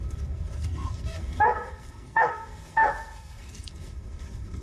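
Giant Schnauzer puppy giving three short barks in quick succession, starting about one and a half seconds in, after a faint brief whine.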